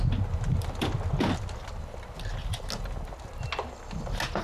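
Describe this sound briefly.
Gear being handled in the back of a Jeep: a run of irregular knocks, clunks and clicks.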